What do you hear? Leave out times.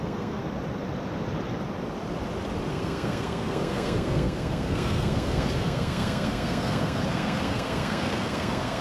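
Surf breaking and washing in over the sand, a steady rush of wave noise, with wind buffeting the microphone.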